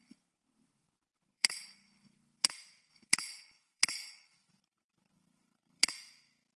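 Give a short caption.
Computer mouse clicking.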